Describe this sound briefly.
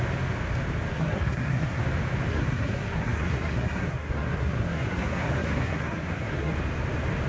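Tosa Kuroshio Railway 9640-series diesel railcar running steadily through a long tunnel: a constant low engine drone with wheel and rail noise, heard from inside the car.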